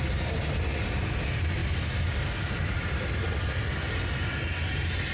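A train rolling past close by: a loud, steady rumble of wheels on the rails with a low engine drone underneath.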